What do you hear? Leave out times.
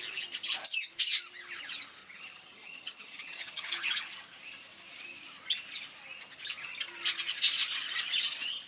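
A flock of budgerigars chattering and warbling: dense, rapid high chirps that come and go in stretches, with a couple of quieter spells between.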